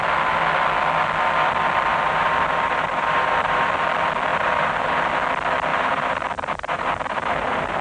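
Nissan R90CK's 3.5-litre twin-turbo V8, its wastegates stuck shut, running hard at high speed, heard from the cockpit over wind and tyre noise. The engine note holds steady, with a brief drop in level about six and a half seconds in.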